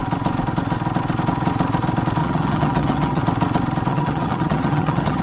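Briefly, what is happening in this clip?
Honda CR85 two-stroke single-cylinder engine running steadily at around idle through its stock exhaust.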